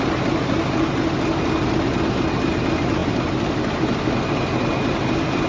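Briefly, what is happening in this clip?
Wärtsilä 8L50DF eight-cylinder inline four-stroke dual-fuel marine engine running at steady speed in a ship's engine room: a loud, continuous machine noise with a thin high whine on top.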